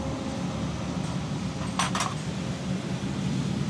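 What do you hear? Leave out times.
Metal hand tools clinking a few times during valve tappet adjustment on a 70cc motorcycle engine.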